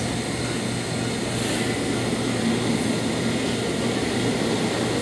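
Distant rumble of an approaching New York City subway train in the tunnel, growing slowly louder, over a steady low hum.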